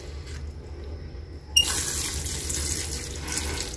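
Water streaming into a pot of freshly repotted potting mix: the first watering after repotting. It starts suddenly a little before halfway with a steady hiss and eases off near the end.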